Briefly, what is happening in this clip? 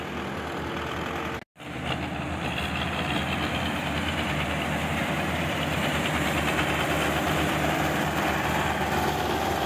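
Belarus 510 tractor's diesel engine running steadily under load, pulling a heavily loaded sugarcane trolley.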